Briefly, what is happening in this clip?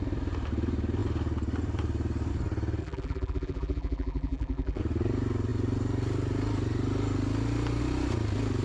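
Enduro motorcycle engine running under way, its pitch stepping up and down with throttle and gear changes.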